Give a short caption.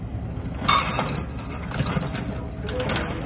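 Dry fusilli pasta being poured and shaken into a glass bowl.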